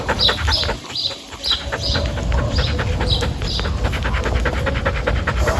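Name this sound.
dog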